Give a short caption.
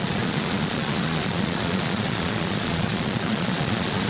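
Steady drone of factory machinery around moulding presses.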